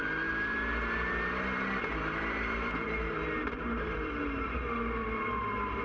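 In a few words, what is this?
race car engine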